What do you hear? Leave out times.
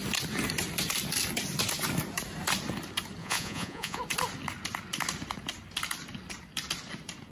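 Roller-ski poles' metal tips clicking on asphalt as roller skiers skate past, many sharp clicks in quick succession, with a low rumble of roller-ski wheels on the pavement.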